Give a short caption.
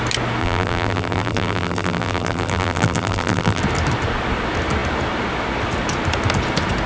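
Computer keyboard and mouse clicks: a few faint clusters of keystrokes.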